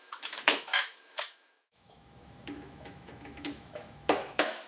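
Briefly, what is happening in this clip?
Metal clicks, clinks and knocks of tools and steel parts being handled while a Borg-Warner T56 manual transmission is taken apart, with several runs of rapid clicking.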